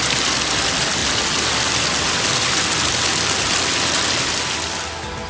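Water spilling over a low concrete weir, a steady rushing hiss that drops away near the end.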